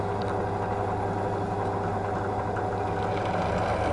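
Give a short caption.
Pillar drill motor switched on and running steadily, spinning a brake pipe fitting on a bolt in its chuck, with a file held against the spinning brass fitting to file the thread off.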